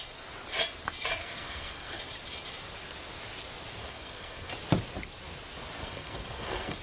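Sticks being picked up and dropped into a stainless-steel Solo Stove wood-burning backpack stove, with irregular knocks and clinks against the metal and rustling of dry twigs. The louder knocks come about half a second in and about four and a half seconds in.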